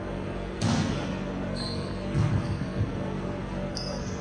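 One sharp volleyball impact about a second in, echoing in a large indoor hall, followed by several short high squeaks of sneakers on the court floor.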